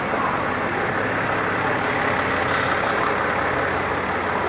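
Taiwan Railway passenger train moving slowly past along the platform: a steady rumble of wheels and running gear over a low, even hum.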